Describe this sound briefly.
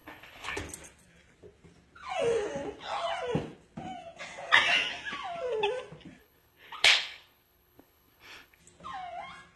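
Two dogs at play.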